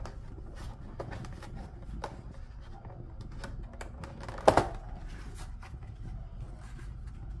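Clear plastic clamshell food container being handled and pried open: crinkling and clicking of the thin plastic, with one loud snap about halfway through.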